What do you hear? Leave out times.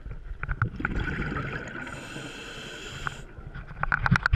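Scuba diver breathing through a regulator underwater.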